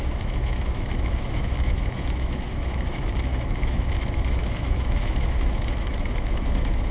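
Steady low rumble and road noise of a car driving on wet pavement, heard from inside the cabin: engine and tyres running on a rain-soaked road.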